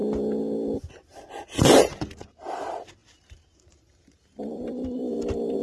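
Frightened black-and-white kitten growling in a long, low, steady tone, breaking off about two seconds in for a sudden, loud spit, then a shorter hiss. It growls again in the same steady tone through the last second and a half.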